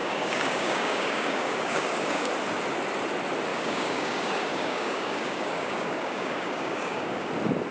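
Sea surf breaking and washing up a sandy beach in a steady rush, with a few wind buffets on the microphone near the end.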